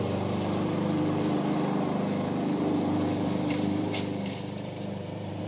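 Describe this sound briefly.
Petrol lawn mower engine running steadily, growing louder and softer by turns, with a few sharp clicks.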